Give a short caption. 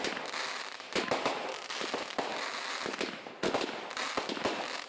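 Consumer fireworks going off in rapid succession.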